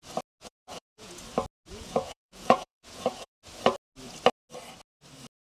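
Knife chopping on a cutting board in an even run of short, sharp strokes, about two a second, growing fainter near the end.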